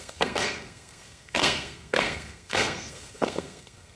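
A run of about six sharp thumps and slaps, spaced irregularly half a second or so apart, each with a short fading tail.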